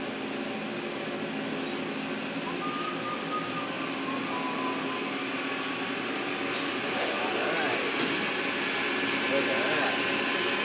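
Steady hum and whir of CNC milling machines running on a machine-shop floor, growing slowly louder toward the end as a vertical machining center cuts titanium.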